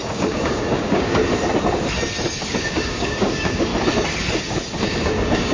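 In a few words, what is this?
passenger train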